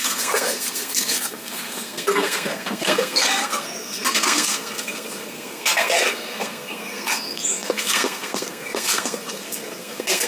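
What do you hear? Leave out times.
Eating by hand: fingers mixing rice and tapping and scraping on a stainless steel plate, with chewing and lip-smacking, heard as a run of irregular short clicks and taps.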